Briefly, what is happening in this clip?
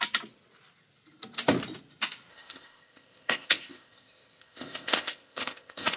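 A Simplex lever-operated ratchet jack worked by its handle, lifting a building's frame: irregular metallic clicks and clanks, a dozen or so.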